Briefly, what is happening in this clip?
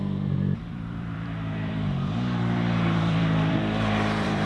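Suzuki V-Strom 650 XT's 645 cc V-twin engine running under way at a steady pitch.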